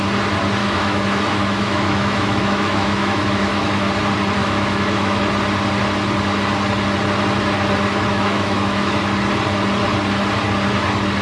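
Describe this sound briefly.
Bosch Maxx 4 WFC 1200 front-loading washing machine running with a steady, unchanging hum, after being started on its spin programme and before the drum begins its spin run-up.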